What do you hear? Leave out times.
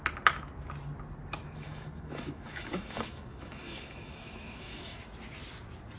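Oil filter wrench worked on the plastic oil filter housing cap.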